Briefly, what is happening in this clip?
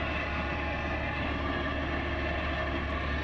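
IVECO truck's diesel engine droning steadily under road and wind noise, heard from inside the cab while cruising.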